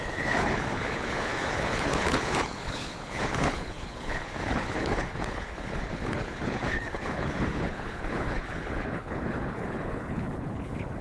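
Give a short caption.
Rushing airflow over the microphone of a camera mounted on a light glider's wing in flight: a loud, steady wind noise that swells and dips with the gusts.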